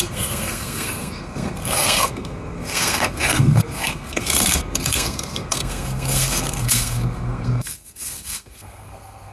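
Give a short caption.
Bar clamps being fitted and tightened around a plastic veneer-press mould: clamp jaws sliding on their metal bars and screw handles turning, with scattered clicks and knocks and stretches of rubbing.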